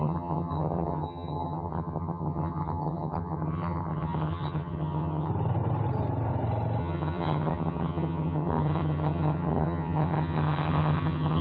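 Motorcycle engine running steadily at low speed, crawling through congested traffic, with the hum of other vehicles around it.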